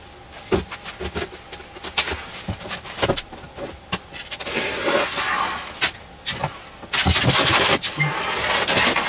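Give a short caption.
Hands-on work at a van's sheet-metal wall: many sharp knocks, clicks and scrapes of boards being handled and pressed into place.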